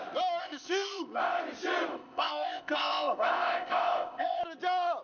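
A platoon of Army recruits and their drill sergeant shouting a rhythmic call-and-response drill chant. Each line is short and loud, about two to a second; a single male voice calls and the group shouts back in unison.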